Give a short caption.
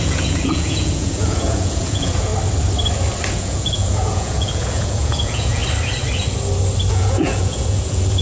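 Outdoor garden ambience: a steady high insect chirring.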